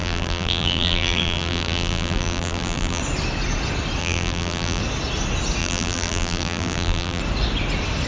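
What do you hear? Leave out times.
Forest ambience: several birds calling with short sweeping whistles, scattered through the stretch, over a steady high drone.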